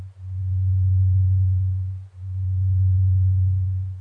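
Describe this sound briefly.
Delta binaural beat.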